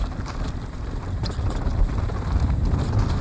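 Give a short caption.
Downhill mountain bike rolling fast down a dirt trail: tyres crunching over dirt and dry leaves, with a low wind rumble, and the bike rattling and clicking over the bumps.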